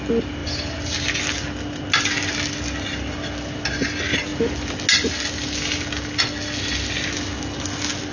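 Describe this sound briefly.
Chapati frying in a little oil on a flat griddle pan, sizzling in stretches as a metal spoon spreads the oil over it. A few sharp clinks of the spoon against the pan.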